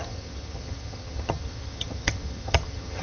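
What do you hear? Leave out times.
Small sharp clicks and scrapes of a knife blade cutting a copper trace on an engine control unit's circuit board.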